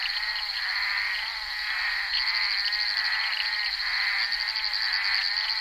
crapaux buffle
enregistré sur le tournage Bal poussière dhenri duparc en février 1988